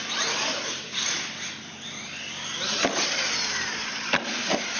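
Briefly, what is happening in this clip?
R/C monster trucks driving on a concrete floor, their motors whining up and down in pitch as they speed up and slow down, with several sharp knocks as the trucks hit and land off the ramps.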